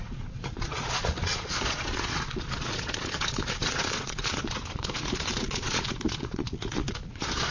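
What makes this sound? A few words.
plastic bag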